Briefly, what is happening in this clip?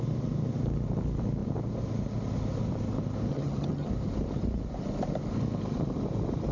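KTM 390 Adventure's single-cylinder engine running steadily while cruising, its pitch shifting slightly with the throttle, over a steady rush of road and wind noise.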